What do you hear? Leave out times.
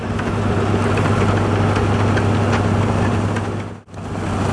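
Railway snow-blower trains blasting through deep snow: a steady, dense rushing roar of thrown snow and machinery with a low hum underneath.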